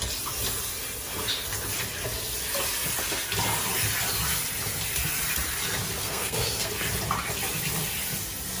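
Water running steadily from a kitchen sink's pull-out sprayer, spraying over a monkey and pouring into the sink as it is rinsed.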